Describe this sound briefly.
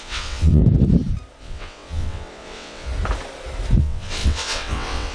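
Footsteps and handheld-camera handling noise.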